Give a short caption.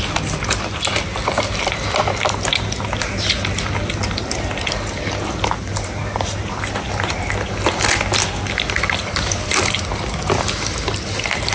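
Kitten chewing wet cat food and dry kibble: faint, irregular crunches and clicks.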